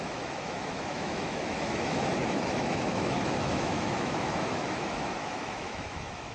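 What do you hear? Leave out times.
Ocean surf.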